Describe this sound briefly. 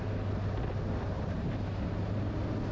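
Motorcycle engine running steadily at road speed, mostly buried under heavy wind rush on the microphone.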